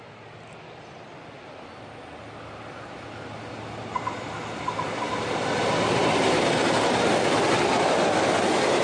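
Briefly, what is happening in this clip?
V/Line VLocity diesel railcar set passing at speed.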